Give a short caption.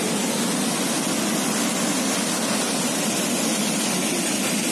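Water rushing steadily through a dam's open sluice gates into the churning, foaming basin below, an even noise with no breaks.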